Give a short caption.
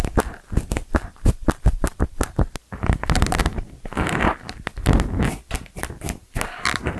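Plastic syringes with needles worked right against foam-covered microphones.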